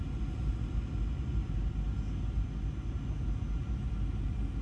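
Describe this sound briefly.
Inside the cabin of a Boeing 737: a steady, loud rumble of jet engines and airflow, with faint steady high tones over it.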